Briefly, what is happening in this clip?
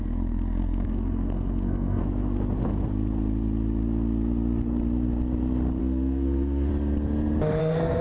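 Motorcycle engine running under way, its pitch climbing as it accelerates.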